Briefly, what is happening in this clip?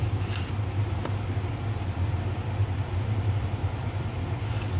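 A steady low mechanical hum.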